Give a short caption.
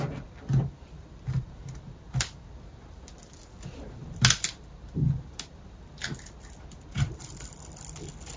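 Plastic housing of a LAUNCH X431 PRO3S+ scan tablet being handled and pried apart with a plastic pick.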